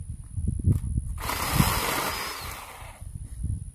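Rustling of brush and leaves, with irregular low thuds and rumbling. About one and a half seconds in, a louder hiss of rustling swells up suddenly and fades after almost two seconds.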